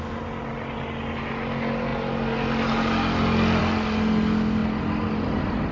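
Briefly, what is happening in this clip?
Airliner jet engines at high power in three cut-together stretches. First an Airbus A330 climbing away after takeoff.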